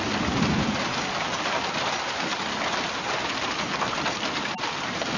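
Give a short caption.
Hail and rain hitting a car, a dense steady patter of small sharp impacts.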